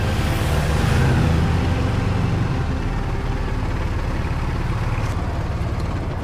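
Motorcycle engine running while riding, with wind and road noise; the engine note rises briefly about a second in.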